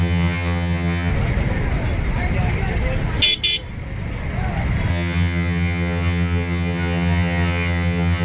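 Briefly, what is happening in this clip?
Busy street noise of crowd chatter and vehicles.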